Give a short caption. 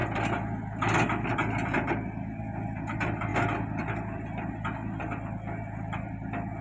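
Mini crawler excavator's diesel engine running steadily, with frequent clanks and rattles from its bucket, arm linkage and steel tracks as it works the sand.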